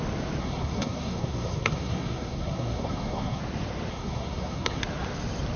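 Outdoor waterside ambience: a steady low rumble of wind and water, with faint distant gull calls about halfway through and five sharp clicks scattered across it.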